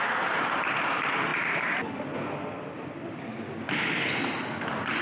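Table tennis ball being struck by paddles and bouncing on the table in a rally, a quick series of sharp clicks starting about four seconds in. Before that, a hubbub of spectators' voices fades after about two seconds.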